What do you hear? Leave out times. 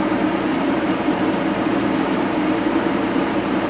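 Steady mechanical hum filling a small room, even and unchanging, with a low drone under a hiss.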